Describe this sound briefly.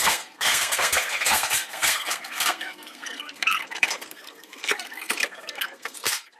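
Clattering and scraping of rubble being pulled apart by hand.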